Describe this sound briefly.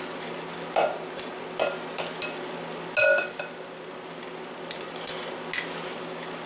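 Metal fork and knife clinking and scraping against a glass mixing bowl while cutting up shredded rotisserie chicken: irregular sharp clinks, some ringing briefly.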